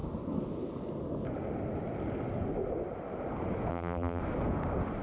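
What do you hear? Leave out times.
Class 5 whitewater rapids rushing loudly around a kayak, a deep, dense rumble of churning water. Several sharp splashes break through as the boat and paddle hit waves.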